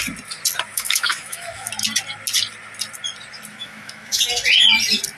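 Shih Tzu puppy giving one short, high squeak near the end, among scattered light clicks and scratches as it moves about in a plastic basin.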